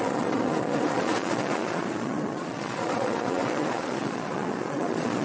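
Surf on a beach: waves breaking and washing up the sand in a steady rush, swelling louder twice, about half a second in and again past the middle.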